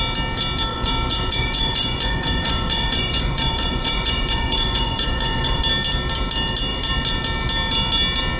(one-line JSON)
{"title": "Canal St. Metra crossing, south side of tracks - Metra commuter train passes by", "date": "2009-08-21 17:40:00", "latitude": "41.89", "longitude": "-87.64", "altitude": "179", "timezone": "America/Chicago"}